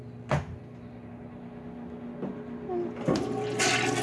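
Handling noise from a handheld phone being moved: a sharp knock about half a second in and a swell of rustling near the end, over a steady low hum.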